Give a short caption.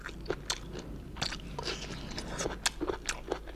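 Close-miked crunching and chewing of bamboo shoot: a run of crisp bites and mouth sounds, with a few louder crunches spread through.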